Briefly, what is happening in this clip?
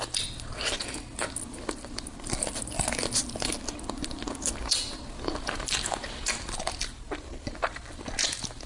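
Close-up eating sounds of pickled chicken feet being bitten and chewed: a steady run of irregular, sharp crunches of skin and cartilage.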